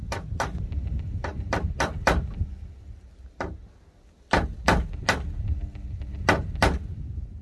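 Sharp wooden knocks at a plank outhouse door, in short quick runs of two to four, as something is tapped against the door's edge. A steady low rumble of wind on the microphone runs under them and dies away near the end.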